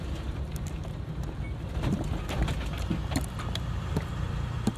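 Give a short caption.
Converted school bus driving along a rutted dirt road: a steady low drone of engine and road noise, with sharp knocks and rattles now and then as it jolts over bumps.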